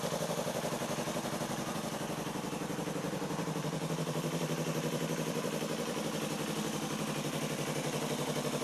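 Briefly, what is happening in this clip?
Yamaha R3's parallel-twin engine idling steadily through an aftermarket SC Project slip-on exhaust, with no revving.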